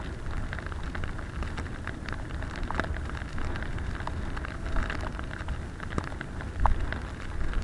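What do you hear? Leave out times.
Snowboard sliding and carving down a groomed piste, the board scraping over the snow in a steady crackly hiss full of small clicks, over a low rumble.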